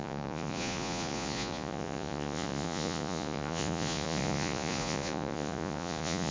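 Steady background noise: a low hum under an even hiss, with no clear event standing out.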